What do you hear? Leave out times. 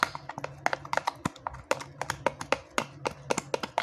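A metal spoon stirring a wet mix of egg yolk and tamarind in a plastic container: quick, irregular clicks and knocks of the spoon against the plastic walls and bottom. A faint steady low hum runs underneath.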